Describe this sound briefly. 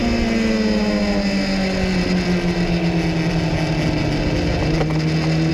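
Kawasaki ZX-10R inline-four engine heard from on board at speed.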